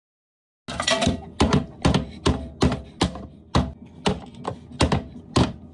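A plastic push-down vegetable chopper being slammed shut again and again by hand, dicing vegetables: sharp clacks about two a second, starting about half a second in.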